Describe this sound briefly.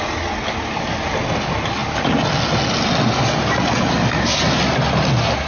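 Mack Granite garbage truck's diesel engine idling.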